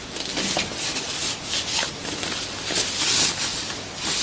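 Handling noise from a bike trailer's nylon cover being fastened to its frame: fabric rustling with a few sharp clicks, and a louder rustle near the end.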